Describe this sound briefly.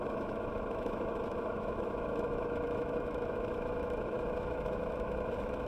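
Freshly overhauled motorcycle engine running steadily at cruising speed on a long test run, with one steady strong note over the hum of road and wind noise, echoing inside a road tunnel.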